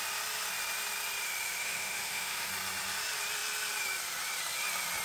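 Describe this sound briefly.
Eurox 21-volt cordless electric chainsaw with a 12-inch bar cutting into a 16-inch jackfruit branch. The motor and chain whine runs steadily and wavers in pitch as the chain bites into the wood.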